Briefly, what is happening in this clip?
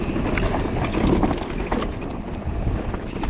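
Electric mountain bike riding fast along a dirt forest singletrack: the tyres roll over packed earth and dry leaf litter in a steady rumble, and the bike clatters and rattles over the bumps and roots with many quick knocks.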